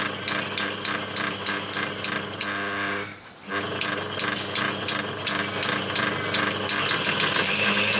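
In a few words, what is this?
ink pump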